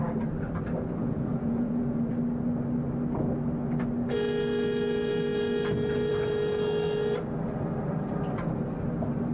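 Inline skate wheels rolling on asphalt with a steady hum. About four seconds in, a horn sounds in one sustained blast of about three seconds, then cuts off.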